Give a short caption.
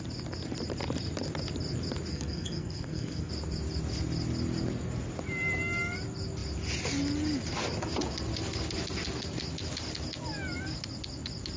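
Caged stray cat meowing several times, short separate calls spread out, against a steady high pulsing chirr.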